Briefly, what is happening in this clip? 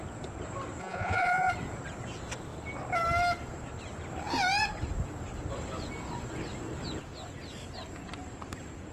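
Common gallinules calling.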